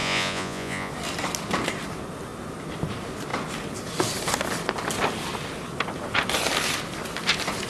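Chalk writing on a blackboard: a string of short taps and scratchy strokes, busiest in the second half.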